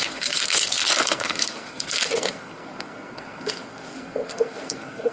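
Foil wrapper of a hockey trading-card pack crinkling and crumpling in the hands for about two and a half seconds, then only a few faint taps.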